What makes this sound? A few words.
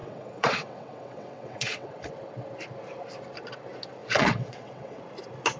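laptop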